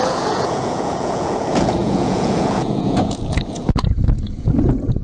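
Water splashing and churning right at the microphone as a jumper lands in a plunge pool. About two and a half seconds in, the camera goes under the surface and the sound turns muffled and bubbly, with knocks.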